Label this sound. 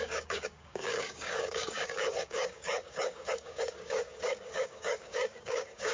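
ladle stirring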